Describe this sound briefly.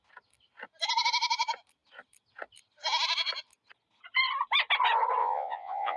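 Chickens.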